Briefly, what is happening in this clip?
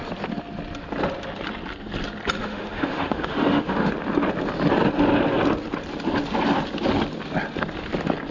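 Mountain bike riding down a rough, rocky dirt trail: tyres crunching over loose gravel and rocks, with the bike rattling and clattering over the bumps.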